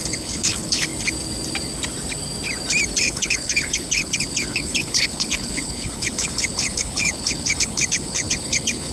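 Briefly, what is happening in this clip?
Insects trilling steadily at two high pitches.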